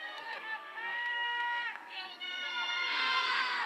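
Several women's voices shouting long, high-pitched held calls, which pile up into a group of overlapping yells near the end.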